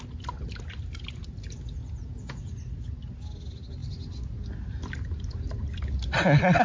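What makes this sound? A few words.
laughter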